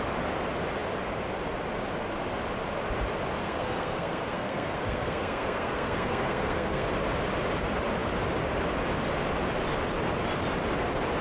east from Porto da Cruz - ocean
intense swoosh of ocean waves several dozen meters down the cliff.